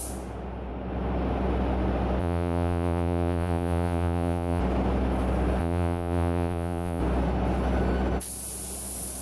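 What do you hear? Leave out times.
Steady air rush of a paint spray booth's ventilation with the hiss of a compressed-air spray gun spraying paint.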